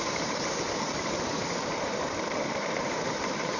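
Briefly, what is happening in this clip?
Wood lathe running at a steady speed with a cloth pressed against the spinning workpiece to rub in finish: an even, unchanging machine noise.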